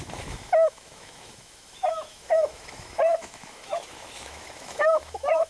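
Beagle giving tongue while running a rabbit's track: short, yelping barks, a second or so apart at first, then coming faster near the end as the dog presses the line.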